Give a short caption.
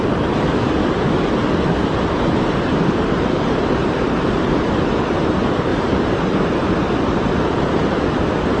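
Water pouring over a low weir on a small river, a small waterfall, giving a steady, unbroken rush.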